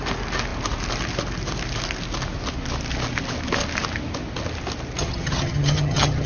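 A metal root hook raking through a bougainvillea's root ball, making a steady run of irregular scratches and crackles as soil is combed loose from the roots.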